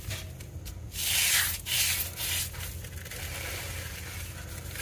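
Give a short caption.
Molded cornstarch pieces crunching and crumbling as they are broken and squeezed by hand, in repeated bursts of dry, gritty crunching with short pauses between.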